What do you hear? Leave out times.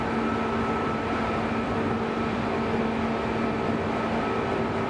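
JR East Chuo Rapid Line electric commuter train running at steady speed, heard from inside the carriage: an even rumble of wheels on rail with a steady whine from the electric drive.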